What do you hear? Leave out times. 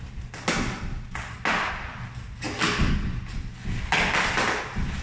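Plastic parcel wrapping crinkling in several short bursts as it is handled and cut open.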